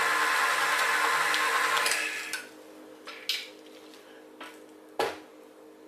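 KitchenAid Artisan stand mixer running, its flat beater churning thick fish paste, then switched off under two and a half seconds in. A few clicks and one louder knock follow as the tilt head is unlocked and raised.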